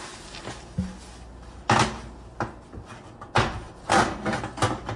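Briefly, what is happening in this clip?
Thin sheet-metal rear access panel of an electric stove being handled and fitted back into place.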